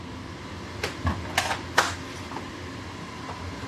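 Steady mechanical hum of warehouse ventilation, with a few short sharp clicks and rustles between one and two seconds in.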